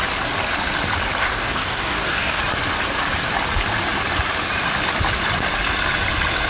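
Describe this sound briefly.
Steady rush of flowing water in a shallow sturgeon pool.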